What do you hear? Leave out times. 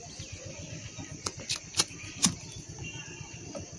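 Gas lighter being struck.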